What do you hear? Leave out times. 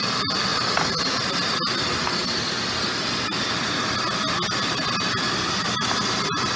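Iris Ohyama IC-C102 cyclone canister vacuum cleaner running steadily, its nozzle being pushed across a hard floor.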